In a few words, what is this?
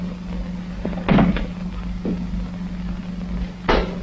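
knock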